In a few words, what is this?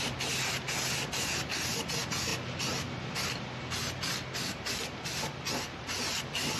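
spray can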